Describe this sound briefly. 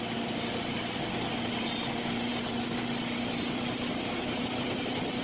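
Steady engine hum and road noise from a vehicle driving through city traffic, with auto-rickshaws, motorcycles and cars passing close by.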